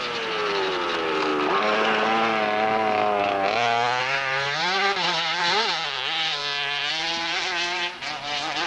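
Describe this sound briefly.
Enduro dirt bike engines revving hard, the pitch climbing and dropping as the riders accelerate, change gear and back off, with more than one engine heard at times.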